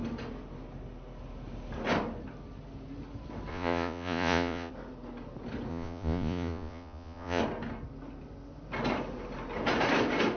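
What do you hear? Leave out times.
JCB tracked excavator digging: its diesel engine runs steadily under load while the bucket scrapes and knocks against rock and soil again and again, at irregular intervals.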